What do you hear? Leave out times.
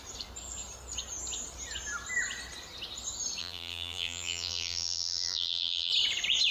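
Birdsong.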